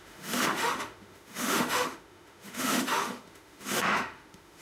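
Serrated kitchen knife slicing through half an onion on a wooden cutting board: four cuts about a second apart, each a short sawing stroke down to the board.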